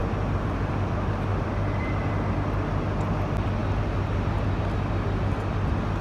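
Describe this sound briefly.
InterCity 225 train, a Class 82 driving van trailer leading and a Class 91 electric locomotive pushing at the rear, arriving slowly at the platform: a steady low hum over an even rumble.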